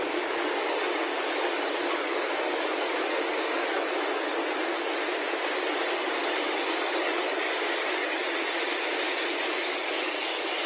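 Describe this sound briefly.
Steady, loud rattling din of fibre-processing mill machines: drawing frames running with slivers feeding from rows of metal cans.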